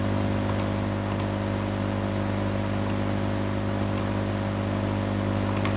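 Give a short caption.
Steady electrical mains hum with a stack of even overtones, with a few faint computer-mouse clicks scattered through it.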